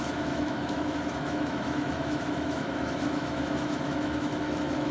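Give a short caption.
Steady machine hum with one strong constant low tone and fainter steady tones above it, from a motor or appliance running in the room. A few faint clicks come through now and then.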